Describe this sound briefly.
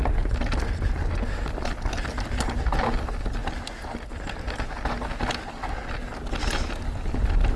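Mountain bike ridden down a dirt trail: tyres rolling over dirt and loose gravel, with frequent rattles and clicks from the bike over a heavy low rumble.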